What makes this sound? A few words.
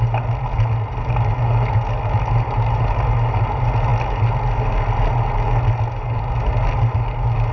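wind noise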